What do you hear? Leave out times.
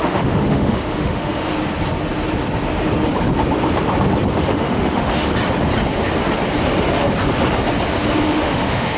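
Freight train of covered car-carrying wagons, hauled by a Class 66 diesel locomotive, rolling steadily past with a continuous rumble of wheels on the rails.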